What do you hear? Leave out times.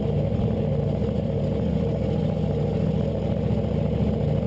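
Supercharged V8 funny car engine running loudly at idle, heard right beside the blower.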